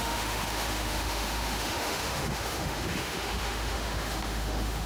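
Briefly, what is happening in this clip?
Small motorboat running on open water: water rushing and splashing along the hull over a steady low rumble.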